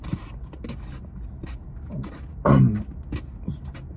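Close-up chewing and wet mouth sounds of someone eating, with scattered smacks and clicks and a short hummed 'mm' partway through.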